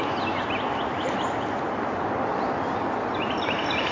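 Birds chirping, many short quick calls one after another, over a steady outdoor background hiss. The calls come thicker near the end.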